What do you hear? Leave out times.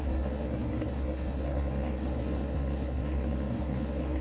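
Fire engine's diesel engine running steadily at idle, heard from inside the cab, with a strong deep hum.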